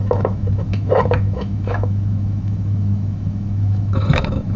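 A few light clicks and rustles as a phone is picked up and set back in place, over a steady low hum.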